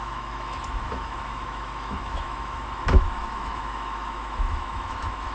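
Steady microphone background hum with a faint thin tone, broken by a few dull low thumps and one sharper knock a little past two and a half seconds in: keyboard key presses and desk knocks picked up by a desk microphone.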